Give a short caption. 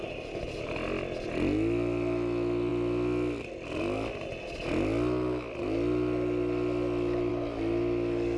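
1977 Puch Pinto moped's two-stroke single-cylinder engine under way.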